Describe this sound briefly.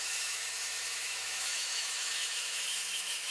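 DeWalt FlexVolt 60V cordless circular saw running steadily as it cuts across a stack of clamped red oak strips in one pass.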